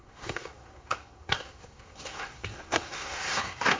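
Carded Hot Wheels die-cast cars in plastic blister packs being handled and set down: about six sharp plastic clacks, with a sliding, rustling scrape building from about two seconds in.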